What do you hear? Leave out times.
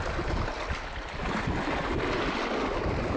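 Sea waves washing over shoreline rocks, a steady surging wash, with wind buffeting the microphone in low rumbling gusts.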